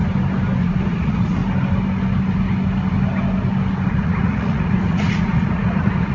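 A steady low machine hum, with a couple of faint clicks.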